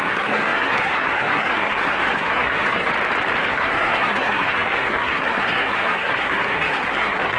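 Studio audience applauding, a steady dense clapping that holds level throughout.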